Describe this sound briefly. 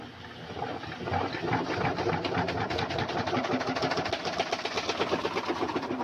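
Whirlpool LSP1080GP top-load washing machine in its spin cycle, the wobbling drum clattering rapidly.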